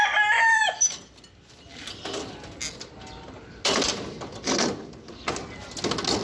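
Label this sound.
rooster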